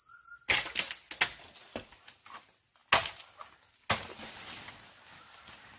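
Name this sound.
knocking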